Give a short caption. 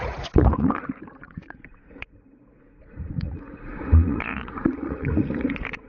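Muffled underwater sound from a camera held below the surface of a creek: gurgling and bubbling with irregular knocks and thumps, all dull and without any high sound.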